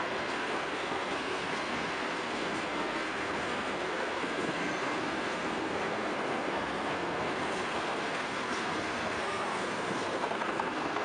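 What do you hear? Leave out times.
Freight train of railway tank cars rolling past close by: loud, steady noise of steel wheels running on the rails.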